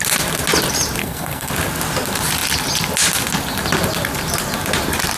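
Wood fire burning in a drum stove, crackling with a few sharp pops and snaps from the burning sticks.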